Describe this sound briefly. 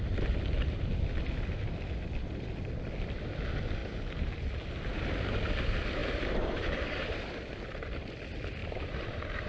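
Wind buffeting the microphone over the hiss and scrape of ski edges carving across icy snow on a fast downhill run. The scraping swells and fades with each turn.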